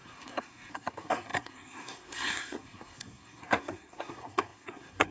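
Handling noise: irregular light clicks and taps, with a short rustle about two seconds in.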